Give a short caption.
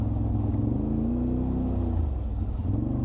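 ATV engine running close by, its pitch rising and falling again and again as the throttle is worked on a steep rocky climb.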